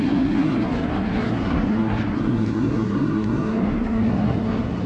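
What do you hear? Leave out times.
Snowmobile engine running under way, its pitch rising and falling again and again as the throttle changes.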